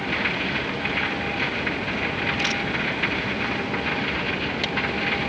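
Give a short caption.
Steady rushing noise of wind and water at sea.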